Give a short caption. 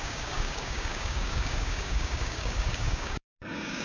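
A small rocky creek rushes and splashes over a riffle, with irregular low rumbling.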